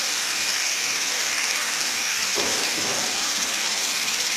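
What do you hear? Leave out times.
Steady machinery noise of a shellfish processing line: conveyors and a vibratory feeder motor running, with a strong high hiss and a thin steady whine.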